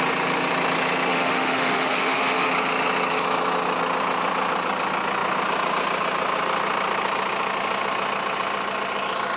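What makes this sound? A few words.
backhoe engine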